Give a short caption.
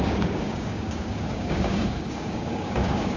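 A large wood-and-metal sliding gate being opened.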